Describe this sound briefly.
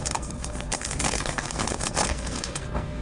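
A pack of baseball cards being opened by hand: the wrapper crinkles and the cards rustle as they are handled, in irregular clusters of sharp crackles.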